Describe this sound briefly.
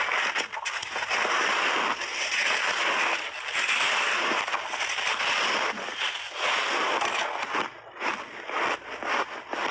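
Refrozen pink shaved ice being bitten and chewed.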